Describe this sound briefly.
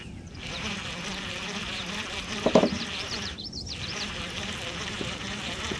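Baitcasting reel being cranked steadily as a crankbait is retrieved, a fast whirring buzz.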